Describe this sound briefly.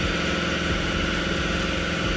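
Supercharged Hemi V8 of a tuned 2020 Dodge Charger SRT Hellcat running on a chassis dyno.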